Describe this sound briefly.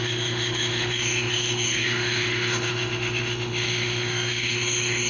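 Sharpening stone scraping back and forth over the steel magnetic chuck of a Taft Peirce surface grinder, stoning the chuck face to knock off burrs.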